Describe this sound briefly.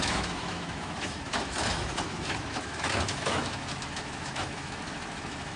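Automated side-loader garbage truck running steadily at the curb, its diesel engine droning low, while its arm handles the wheeled trash carts with repeated clusters of loud clanks and bangs.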